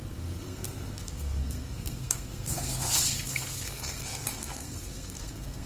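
Boiled instant noodles and their cooking water tipped into a wire-mesh strainer: a short splash of draining water about halfway through, then dripping. A few light clicks of metal come before it.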